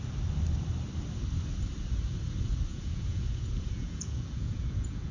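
Outdoor ambience: a steady low rumble with a run of short, high-pitched chirps, roughly two a second, from a small bird or insect out of sight.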